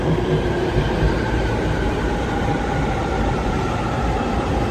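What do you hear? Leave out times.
Electric commuter trains in a station.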